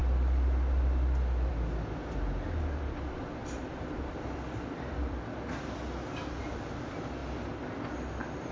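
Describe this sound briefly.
Double-decker bus in motion, heard from inside its upper deck.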